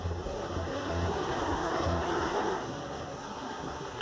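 A motor vehicle's engine running, with a low pulsing hum and a faint steady tone. It grows louder about a second in and eases off again near three seconds.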